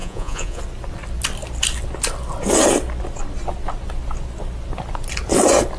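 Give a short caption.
Mouth sounds of eating spicy cold noodles in broth: steady chewing and lip smacks.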